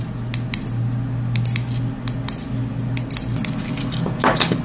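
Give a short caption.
Scattered small clicks and scrapes of jumper wires, a breadboard and plastic remote-control fobs being handled, a few sharper clicks among them. Under them runs a steady low hum that grows slowly louder.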